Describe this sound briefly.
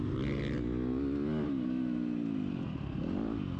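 Yamaha YZ250F four-stroke single-cylinder motocross engine ridden hard.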